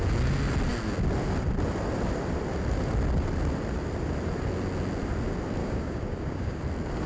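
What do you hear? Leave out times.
Honda Rebel motorcycle engine running steadily at cruising speed, mixed with wind and road noise.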